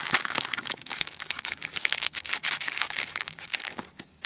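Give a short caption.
Kracie Happy Kitchen candy kit packaging being handled: the cardboard box opened and its plastic tray and foil powder packets crinkling and rustling in the hands.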